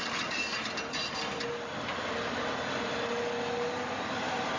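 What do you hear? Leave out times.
Cat 374F UHD demolition excavator's diesel engine and hydraulics running hard.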